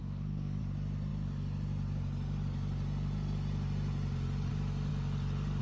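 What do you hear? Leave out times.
2022 Suzuki Katana's 999 cc inline-four engine idling steadily.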